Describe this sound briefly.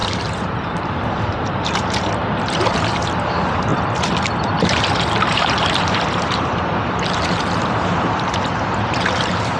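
Oars of a small rowboat dipping and pulling through river water.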